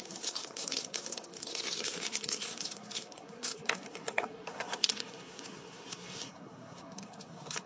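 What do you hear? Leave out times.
Paper wrapping being torn open and crinkled by hand, with irregular light clicks as the small plastic wall plugs and screws inside are handled on a stone tabletop.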